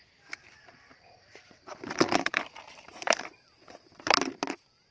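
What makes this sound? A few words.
footsteps in leaves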